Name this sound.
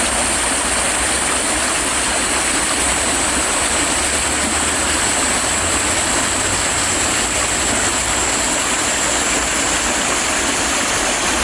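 stream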